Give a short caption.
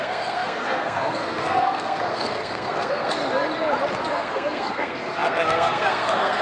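Sound of a basketball game in play: many voices from players and spectators talking and shouting over one another, and a basketball bouncing on the court.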